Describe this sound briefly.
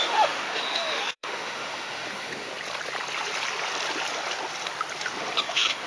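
Shallow surf washing and splashing as a dog wades and paws at a ball in the water.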